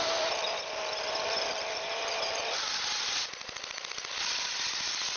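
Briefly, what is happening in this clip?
Vintage tractor engines running with a rapid, rattling clatter.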